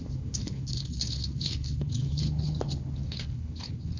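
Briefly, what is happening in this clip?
Striped skunks crunching and chewing small pellets of dry food off a concrete patio: irregular runs of small crisp crunches and clicks over a low steady rumble.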